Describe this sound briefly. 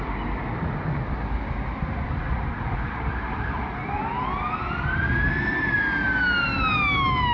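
Fire apparatus sirens over traffic noise.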